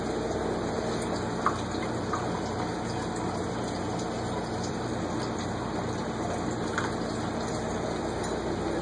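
Steady rush of circulating water with a low hum, from a saltwater reef aquarium's pumps and water flow. A few faint clicks stand out briefly.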